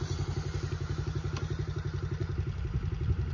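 Motorcycle engine running with an even, rapid beat.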